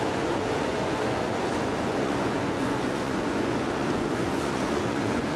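Steady rumble of a metro train alongside the platform, mixed with the general noise of a busy metro station.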